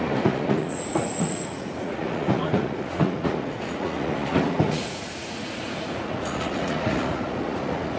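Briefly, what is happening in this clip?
1938 Tube Stock electric Underground train moving out past the platform, its wheels clattering over the rail joints.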